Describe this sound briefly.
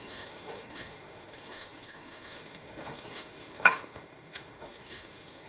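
A wooden rolling pin rolls out maida dough on a granite rolling board, with irregular light clicks, knocks and scrapes as the pin and stone board shift.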